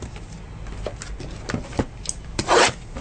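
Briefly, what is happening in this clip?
Hands handling trading cards and rigid plastic card holders (toploaders): soft rubbing and sliding.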